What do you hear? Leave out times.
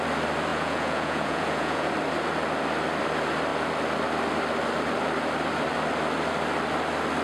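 Dayton Air Cannon 36-inch industrial fan (model 2ATC8), a four-blade cast-aluminium propeller on a 2 HP three-phase motor, switched on at its rotary disconnect: a click.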